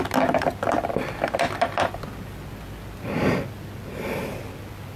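Make-up brushes and containers being handled on a table: a quick run of small clicks and taps for about two seconds. Then two soft breaths through the nose.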